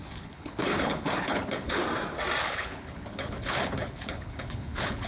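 Potting soil poured from a plastic 5-gallon bucket into a galvanized metal trash can: a sharp knock about a second in, then the hiss and rattle of soil sliding out, with further knocks as the bucket is tipped.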